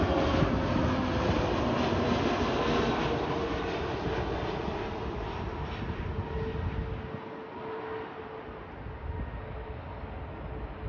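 Jet engines of an Airbus A320-family airliner on final approach, passing low: a loud rush with a whine that glides down slightly, fading over the following seconds as the plane moves away.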